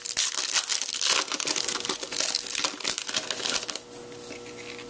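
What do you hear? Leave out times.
Foil wrapper of a Topps Finest baseball card pack torn open and crinkled by hand.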